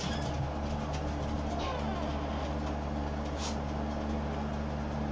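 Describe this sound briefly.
Steady low mechanical hum of room noise.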